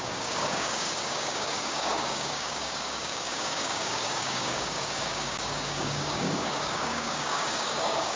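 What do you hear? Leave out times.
High-pressure car wash wand spraying water over a soapy car, a steady rushing noise of the jet and spray striking the bodywork.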